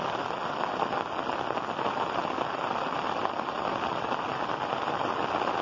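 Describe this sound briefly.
Heavy rain falling steadily on clay tile roofs, an even hiss that does not let up.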